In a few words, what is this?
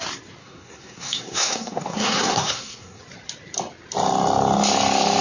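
sprayer pump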